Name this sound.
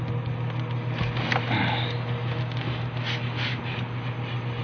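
egg handling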